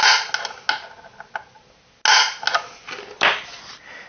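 Automatic center punch snapping against a metal chassis to mark hole centres: sharp clicks with a short ring, the loudest just after the start and about two seconds in, with a weaker click about three and a half seconds in and smaller knocks between.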